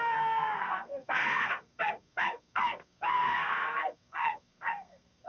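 A person's long scream, falling in pitch, then a string of short, high yelps, one longer cry among them.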